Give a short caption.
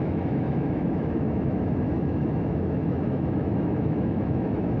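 Steady cabin noise inside an Airbus A321 airliner in flight: the rush of air and the engines' drone as one even noise, with a faint steady whine above it.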